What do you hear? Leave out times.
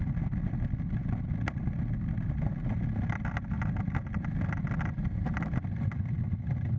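Onboard sound of an ice-racing car's engine running hard with tyre noise on the ice, a continuous low, loud rumble that swells higher at a few points as it drives the course.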